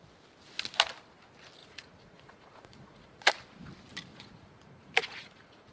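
Dry dead branches snapping off a tree by hand, with sharp wooden cracks: a double crack about half a second in, two more single snaps a second or two apart, and a fainter one near the end.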